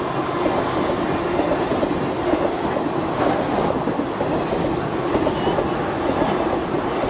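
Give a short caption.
A WAP-4 electric locomotive honking its horn almost continuously as it passes at speed.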